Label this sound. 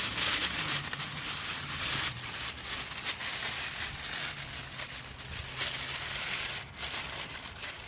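play tunnel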